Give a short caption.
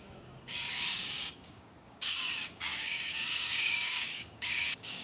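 Northern mockingbirds scolding with harsh, raspy calls, about ten in quick succession: mobbing alarm calls aimed at a cat, a predator near their nest area.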